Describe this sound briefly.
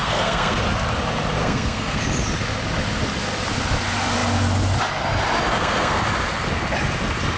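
Road traffic noise: motor vehicles passing close by in several slow swells, over a steady low rumble of wind on the microphone.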